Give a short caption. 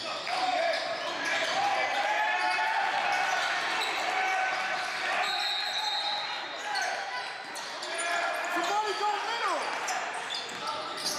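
Live game sound of basketball being played: a ball dribbling on the hardwood floor, with indistinct voices of players and spectators in the gym.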